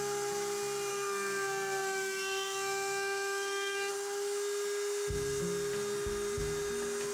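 Table-mounted router running at speed with a steady high whine while a roundover bit rounds over the edges of a wooden board.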